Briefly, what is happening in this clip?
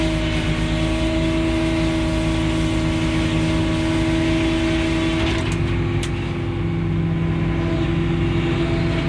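Edmiston hydraulic circular sawmill running and sawing a pine log, a steady machine drone throughout.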